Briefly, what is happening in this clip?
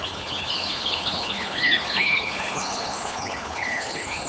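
Small birds singing and chirping in short, rapid calls over a steady low hum.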